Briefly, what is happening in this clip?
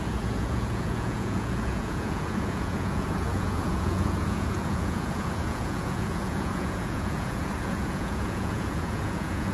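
Shallow stream running over pebbles.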